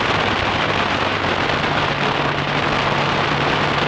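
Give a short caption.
Freshly rebuilt BSA A65 Thunderbolt's 650 cc parallel-twin engine running while the motorcycle is ridden, under heavy wind rush on the handlebar-mounted microphone. The engine note holds steady for stretches and shifts pitch a few times as the speed changes.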